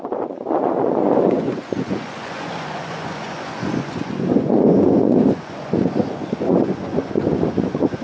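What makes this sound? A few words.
wind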